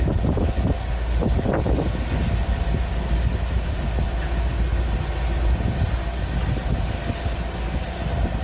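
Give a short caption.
Harsco rail-grinding train rolling slowly past, its diesel engines running with a steady low hum.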